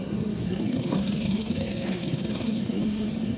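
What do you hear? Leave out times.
Steady outdoor background noise: a low, even hum with a faint high hiss above it.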